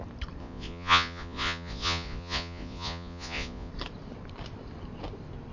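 Close-up chewing of cooked blood cockles, a run of crisp crunching clicks, densest in the first half and thinning out after about four seconds.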